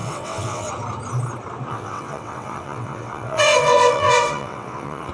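A vehicle horn gives one loud toot of just under a second, about three and a half seconds in. Under it runs a steady low engine rumble of bus-stand traffic.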